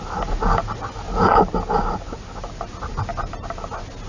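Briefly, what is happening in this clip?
A dog panting close by while it is being petted.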